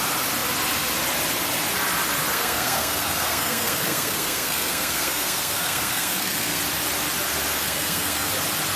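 Steady rushing and splashing of water from spray fountains pouring into a shallow splash pool, loud and unbroken.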